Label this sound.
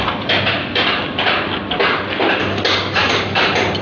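knocking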